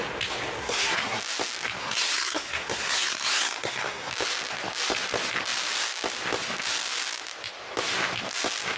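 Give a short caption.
Firework display.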